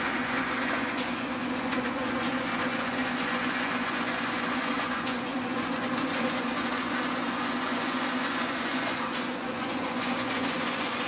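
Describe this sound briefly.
Automatic steel wire straightening and cutting machine running: the rotating straightener makes a loud, steady mechanical hum with a held tone.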